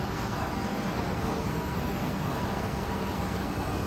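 Steady low rumble and hiss of food-court ambience, as from fans and ventilation running, with no single clear event.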